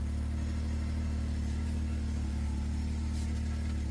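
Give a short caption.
Side-by-side UTV engine running as it drives along a dirt forest track, its pitch rising and falling with the throttle.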